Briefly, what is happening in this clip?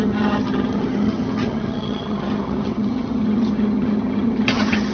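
Scania K230UB city bus with a Scania DC9 diesel running at a standstill.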